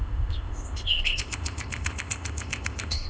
Hasenheide, Columbiadamm, Berlin - Nightingale, traffic and funfair noise
Hasenheide park, Berlin, this nightingale could not be disturbed by the approaching recordist... she continued singing further sounds of the near by funfair, distant traffic, etc.
(Sony PCM D50, DPA4060)
Berlin, Germany, 8 May 2019, 20:30